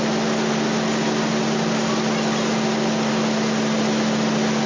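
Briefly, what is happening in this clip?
Trailer-mounted rice mill with a double polisher running, a steady machine hum.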